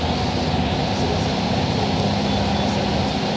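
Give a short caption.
Steady car and wet-road traffic noise heard from inside a vehicle in heavy rain.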